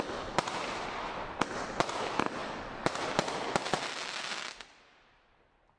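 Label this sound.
firework cake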